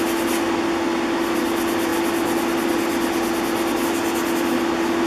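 Extra-fine 3/0 steel wool rubbed over a bare hardwood plane tote, a steady scratchy rubbing, over a steady low hum.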